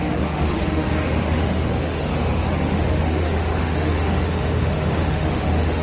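A steady low engine rumble with an even hiss over it, unchanging throughout.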